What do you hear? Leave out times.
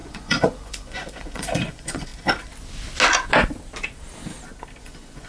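Scattered small clicks and taps of a RAM chip being prised from its socket with a screwdriver and pressed into a socket on a Commodore VIC-20 circuit board.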